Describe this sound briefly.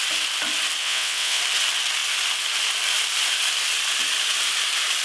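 Minced beef sizzling steadily as it browns in a frying pan, stirred with a wooden spoon.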